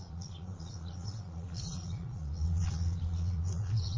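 Small birds chirping repeatedly in short calls over a low steady hum, with a single sharp click about three seconds in.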